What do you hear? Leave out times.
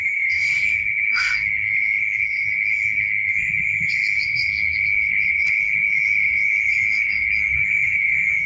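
Night insect chorus in a rice paddy.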